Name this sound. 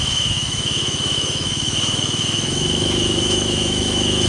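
insects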